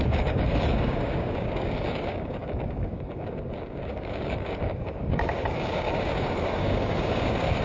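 Wind rushing over the microphone of a camera on a tandem paraglider in flight: a steady low rumble that grows fuller and hissier a little past halfway.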